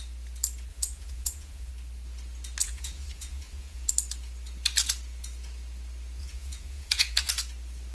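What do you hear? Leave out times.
Scattered clicks of a computer keyboard and mouse, single clicks and short clusters with pauses between, over a steady low electrical hum.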